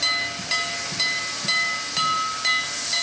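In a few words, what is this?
steam locomotive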